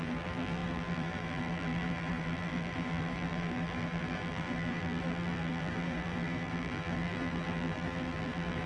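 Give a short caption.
Helicopter in flight heard from inside the cockpit: the steady drone of the turbine engine and main rotor, with several constant whining tones over a dense rushing noise.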